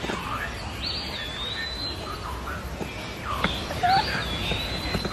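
An animal gives two high whistled calls about three seconds apart. Each starts with a quick upward sweep and then holds a long, nearly steady high note for over a second, over a low outdoor background.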